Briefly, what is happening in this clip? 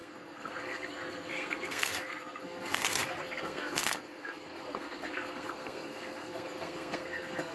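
Stick (arc) welding of steel wire: a series of short, sharp bursts of crackling hiss as tack welds are struck.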